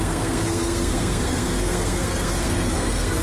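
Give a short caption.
Fortschritt E-281 self-propelled forage harvester working through standing maize, heard from inside its cab: a steady, unbroken machine drone with a humming tone that wavers slightly in pitch.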